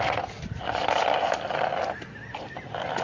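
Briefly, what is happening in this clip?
Small plastic toy auto-rickshaw pulled on a string over rough concrete: its hard plastic wheels and body rolling and scraping with a rattling clatter, in stretches with a few short pauses.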